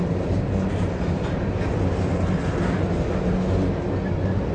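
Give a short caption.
Freight train of covered grain hopper cars rolling past close by: a steady, loud rumble of steel wheels on rail, with a few sharper knocks along the way.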